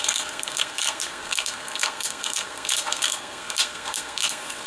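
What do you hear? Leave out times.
Pyraminx being turned by hand: quick runs of sharp plastic clicks from the layers and tips snapping round, as when scrambling the puzzle.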